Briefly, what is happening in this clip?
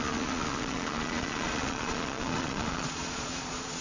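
Tile-making plant machinery running with a steady hum.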